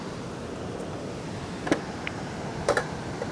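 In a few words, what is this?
spoon and pot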